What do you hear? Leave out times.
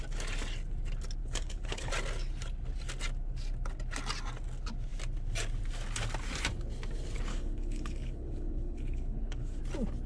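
Takeout food packaging rustling, crinkling and scraping in irregular bursts over a steady low hum in a parked car.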